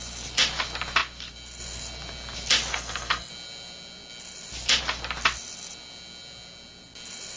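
Sheets of paper being handled on a desk: three sharp papery snaps about two seconds apart, each followed by a few smaller rustles, over a low steady hum that stops about two-thirds of the way through.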